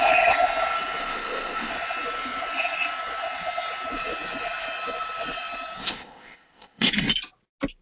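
Handheld hot-air dryer blowing steadily with a thin, steady whine, drying wet acrylic paint. It gets gradually quieter and is switched off about five and a half seconds in, followed by a few short clicks and knocks.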